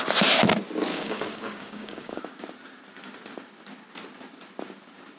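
A short burst of rustling with a few sharp clicks in the first second, then faint, scattered clicks.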